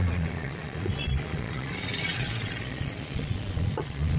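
Car cabin noise while driving: a steady low engine and road rumble heard from inside the car, with a couple of short clicks near the end.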